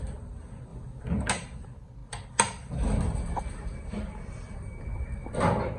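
Single-speed sliding door of an Otis service elevator moving, with sharp clicks and knocks.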